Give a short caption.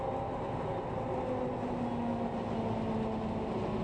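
Claas Axion 930 tractor's diesel engine running steadily, heard from inside the cab, its pitch drifting slowly up and down with engine speed.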